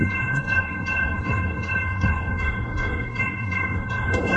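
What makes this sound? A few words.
crossing bell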